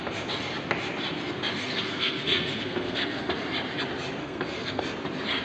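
Chalk scratching on a chalkboard as words are written by hand, in short scratchy strokes with a sharp tap about half a second in.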